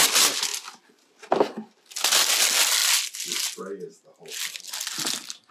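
A sheet of wax paper being handled and crinkled: several bursts of crackly rustling.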